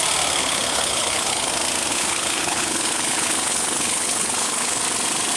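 Air-powered impact tool driving a Pneu-Tek tire demounter bar, hammering steadily without a break as it forces the second bead of a 14.00-24 grader tire off its steel rim.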